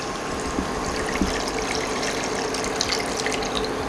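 Thin coconut milk poured in a steady stream from a steel bowl into a nonstick pan, splashing as it fills the pan.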